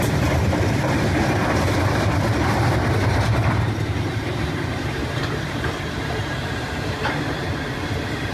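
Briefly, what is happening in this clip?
Aurizon 422 class diesel locomotive passing.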